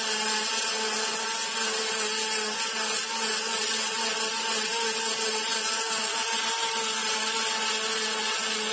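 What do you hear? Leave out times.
Atomberg BLDC mixer grinder switched on with a click.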